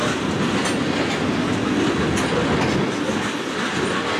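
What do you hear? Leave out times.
Tank cars of a slow oil train rolling past, steel wheels clicking over the rail joints in a steady, continuous rumble.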